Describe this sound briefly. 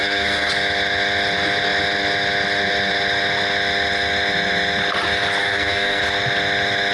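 A steady background hum made of several level tones under a high-pitched drone.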